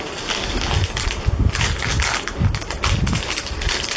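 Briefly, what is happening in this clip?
A plastic Koala's March snack bag crinkling and crackling as it is handled and pulled at to tear it open.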